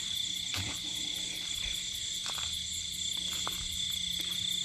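Night chorus of crickets and other insects: a steady high-pitched trill with a fast, even pulse above it. A few faint short clicks sound through it.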